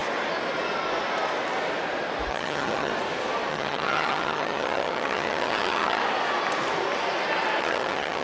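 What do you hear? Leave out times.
Indoor sports-hall ambience: steady, indistinct chatter of many voices, with a few soft thumps.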